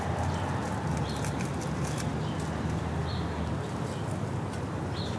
Matoska Park - Matoska Park Part 1
The sound of a warm March day at Matoska Park in White Bear Lake, MN
15 March 2022, ~14:00